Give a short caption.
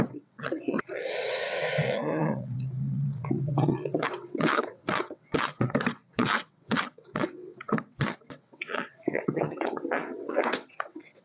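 Close-up eating sounds: chewing and lip-smacking of rice and pork curry eaten by hand, with many short, sharp mouth clicks.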